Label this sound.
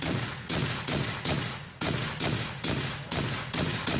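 Gatling gun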